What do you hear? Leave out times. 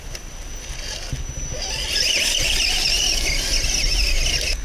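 Radio-controlled rock crawler truck crawling over rocks and gravel.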